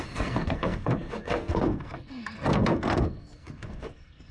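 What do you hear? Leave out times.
Plastic cover shroud of a Dometic rooftop RV air conditioner being set back down over the unit.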